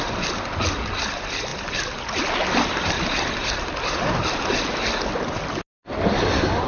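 Sea water washing over a steady rapid ticking, about four ticks a second, of a spinning reel cranked during a jig retrieve. The sound cuts out abruptly for a moment near the end.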